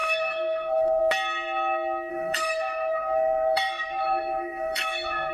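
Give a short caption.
A single hand-rung church bell.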